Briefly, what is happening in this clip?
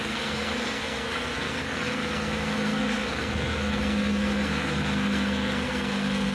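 Electric model trains running around their track: a steady running hiss.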